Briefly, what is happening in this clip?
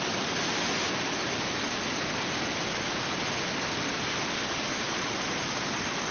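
The River Tees pouring over High Force waterfall and through its rocky rapids, making a loud, steady rush of water.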